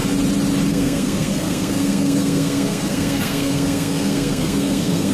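A machine running steadily: a constant low hum under an even hiss, with no change in speed or load.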